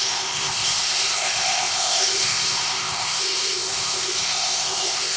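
Powered sheep-shearing handpiece running steadily as it cuts through the fleece: a constant whirring buzz.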